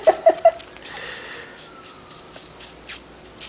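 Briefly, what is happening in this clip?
Kitten suckling on bare skin: faint, wet sucking clicks at an irregular pace.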